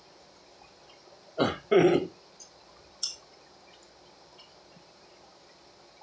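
A man coughs twice in quick succession, about one and a half seconds in. The second cough is the louder one.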